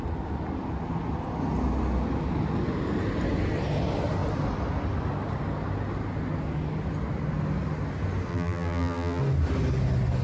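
Road traffic on a busy urban main road, with cars passing steadily. A deeper engine hum grows louder near the end.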